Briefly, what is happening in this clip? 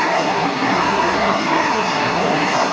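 A level-crossing warning bell rings with a steady repeating tone.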